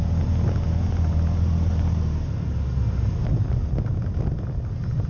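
CFMOTO CForce ATV engine running under way, a steady low note that turns less even about halfway through, with scattered knocks and rattles from the machine on the rough trail.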